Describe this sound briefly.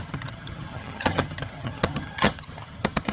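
Fireworks display: aerial shells bursting in a rapid, irregular barrage of bangs and crackles.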